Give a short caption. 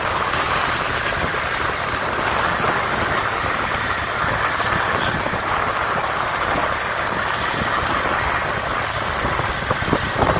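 Wind noise on the microphone of a moving motorbike, over the bike's engine and road noise.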